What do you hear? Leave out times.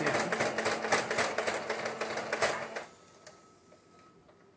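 Singer electric sewing machine running a straight stitch at speed.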